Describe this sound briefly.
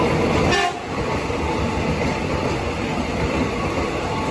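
Airport rail link electric train running past close along the platform.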